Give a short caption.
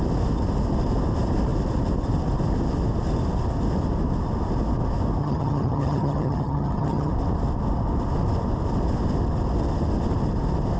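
BMW 330i driving along the road.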